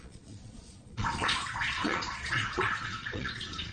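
Cold water running from a bathroom sink tap and splashing, starting about a second in and going on unevenly.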